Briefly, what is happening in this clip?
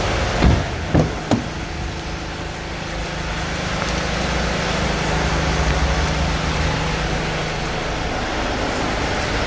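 SsangYong Actyon idling with a steady low hum.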